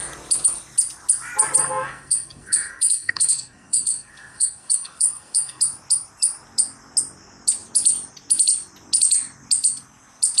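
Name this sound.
squirrel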